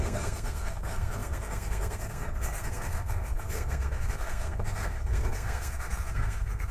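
Pastel pencil scratching and rubbing on pastel paper in rapid short strokes, a continuous dry scratchy hatching.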